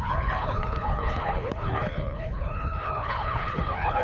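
Several high-pitched voices shouting and calling over one another, with no clear words, over a steady low wind rumble on the microphone.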